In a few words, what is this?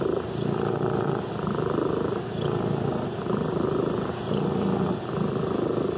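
cat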